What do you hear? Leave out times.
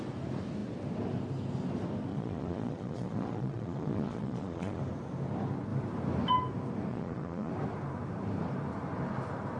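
Passenger elevator car travelling down the hoistway.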